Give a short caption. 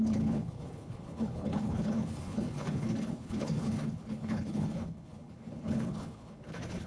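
A machine running and pulling stretch-wrap plastic film off a spinning roll, with the film fluttering and rattling.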